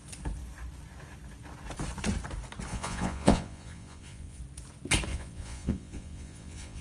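Kittens' paws scuffling on carpet and batting at a floor mirror during play, with scattered sharp taps, the loudest about three and four and a half seconds in.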